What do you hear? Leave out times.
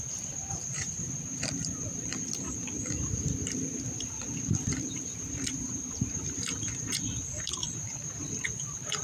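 A person chewing and biting fried chicken, with scattered small clicks and crunches as pieces are picked off with the fingers, over a steady high-pitched background tone.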